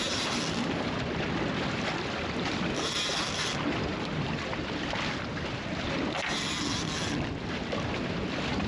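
Wind buffeting the microphone on a small boat over choppy sea, with water lapping around the hull. A short rush of hissing sound comes about every three seconds, and there is one sharp knock about two-thirds of the way through.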